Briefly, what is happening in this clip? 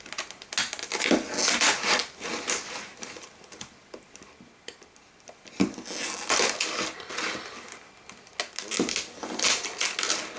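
Hobby knife cutting round the edge of a stiff clear plastic blister pack, the plastic crackling and crinkling as it is sliced and flexed.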